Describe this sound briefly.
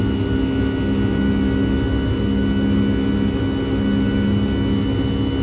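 Rolls-Royce RB211-535E4B turbofan of a Boeing 757-200 at climb thrust after takeoff, heard inside the cabin.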